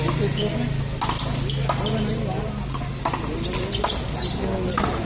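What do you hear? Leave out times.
A rally on a frontón court.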